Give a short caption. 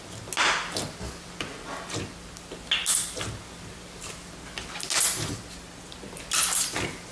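Clear jelly cube slime, with cubes of melamine eraser sponge mixed in, being pressed and squeezed by hand.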